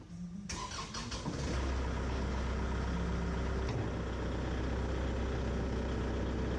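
Kubota compact tractor's diesel engine starting about half a second in, then running steadily with a loud, deep hum as the three-point hitch raises the weight box.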